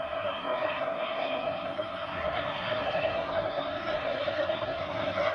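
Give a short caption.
Airbus A320neo's twin turbofan engines on final approach, a steady jet whine over a rush of air.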